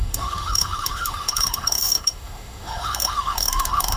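Spinning reel being cranked in short spells, reeling in line with the rod bent under load: the reel's gears whirr with rapid clicking, with a brief pause partway through.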